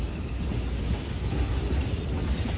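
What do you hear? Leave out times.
Freight train wagons rolling steadily past at close range, their wheels clattering over the rail joints.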